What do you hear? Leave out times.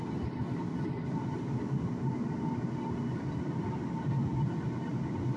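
Steady cabin noise inside a Boeing 737 MAX 9 on approach: a low, even rumble of engines and airflow, with a faint steady hum.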